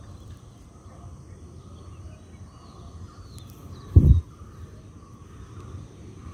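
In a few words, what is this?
spear gun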